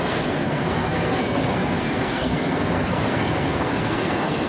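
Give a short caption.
Empty double-stack intermodal well cars of a freight train rolling past close by: a loud, steady rumble of steel wheels on the rails, with a rhythmic clickety-clack as the wheels cross rail joints.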